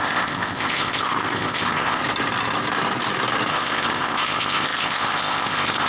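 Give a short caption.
Several HEXBUG Nano Nitro vibrating robot bugs buzzing and rattling steadily as they skitter over plastic track and habitat pieces, with a dense patter of small clicks.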